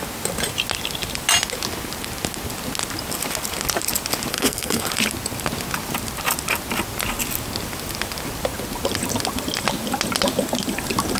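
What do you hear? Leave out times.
Popcorn popping and rattling in a small popcorn pan held over a campfire: irregular sharp pops through the whole stretch, mixed with the crackle of the fire.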